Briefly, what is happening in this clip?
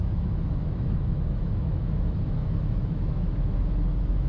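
Steady low rumble of tyre, road and engine noise inside a moving car's cabin, driving through a road tunnel on a slightly rough road surface.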